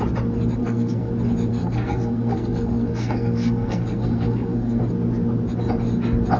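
Glass dip pen's nib scratching lightly on paper in a string of short strokes as letters are written out, over a steady low hum.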